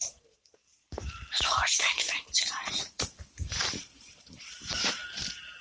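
A person whispering close to the microphone in breathy, unvoiced bursts, starting about a second in.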